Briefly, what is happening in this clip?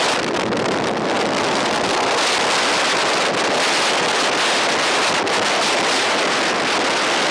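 Loud, steady rushing of wind and surf on an open beach.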